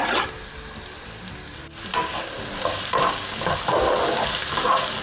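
Sliced onions with fennel and cumin seeds frying in hot oil in a non-stick pan: a faint sizzle at first, growing louder from about two seconds in as a wooden spatula stirs through them, with scattered scrapes and clicks.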